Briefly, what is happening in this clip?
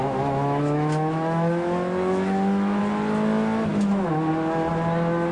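Rally car engine heard from inside the cockpit, pulling hard under acceleration with the revs climbing steadily.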